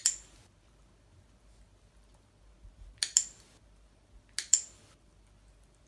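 Dog-training clicker clicked three times, each a sharp double click-clack: once just after the start, then about three seconds in and just under five seconds in. Each click is the marker that rewards the puppy's paw placement, ahead of a treat.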